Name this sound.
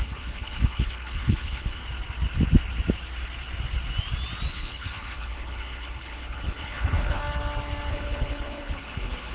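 RC airplane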